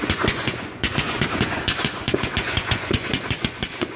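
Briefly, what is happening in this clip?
Multi-shot consumer fireworks cake firing at close range.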